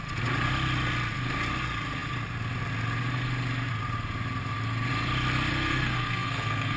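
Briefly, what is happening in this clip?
ATV engine running while riding a rough dirt trail, its pitch rising and falling with the throttle, with occasional knocks and rattles from the bumps.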